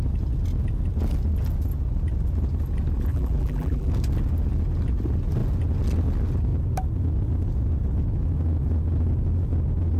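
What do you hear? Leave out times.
Car being driven along a road, heard from inside the cabin.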